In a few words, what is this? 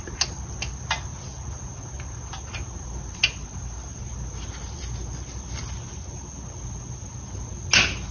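hand tool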